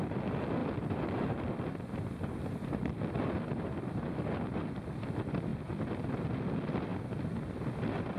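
Strong storm wind from Hurricane Sandy buffeting the microphone: a heavy, rumbling rush that rises and falls slightly.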